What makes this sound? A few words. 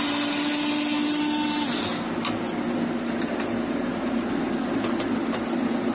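electric screwdriver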